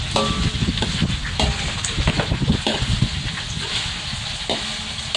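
Spices and leaves frying in a hot wok with a steady sizzle, while a wooden spatula stirs and scrapes against the wok, with scattered knocks.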